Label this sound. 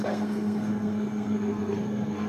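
micropipette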